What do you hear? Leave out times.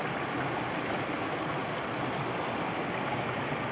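Shallow forest stream cascading over rocks in a small waterfall, rushing steadily.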